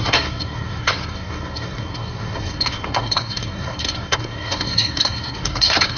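Light clicks and jingles at irregular moments, of keys and door hardware being handled to open a door, over a steady low hum.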